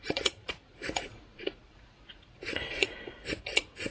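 Small metal parts of a carburettor's automatic choke unit being handled and fitted together by hand: irregular light clicks and taps, with a short stretch of metal scraping and faint ringing about three seconds in.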